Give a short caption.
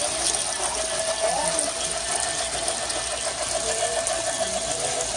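Lionel Snoopy G-gauge toy train running steadily along its track, its motor and gears giving a constant whirring hum with a fine rapid pulse.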